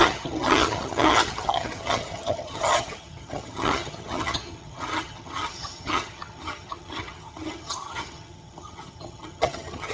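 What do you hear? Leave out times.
A person biting into and chewing crisp snack chips close to the microphone: repeated sharp crunches.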